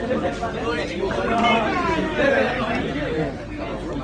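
People talking nearby: several voices chattering, no words clear enough to make out.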